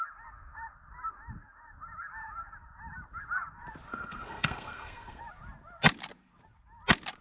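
Snow geese honking continuously, then two shotgun shots about a second apart. A brief rustle comes just before the shots.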